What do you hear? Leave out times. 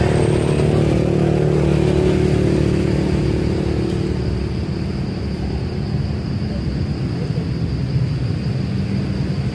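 Motor traffic running steadily.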